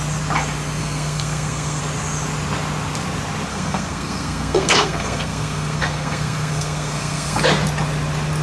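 Excavator's diesel engine running steadily with a constant low hum, and a few short sharp noises about a half, four and a half and seven and a half seconds in.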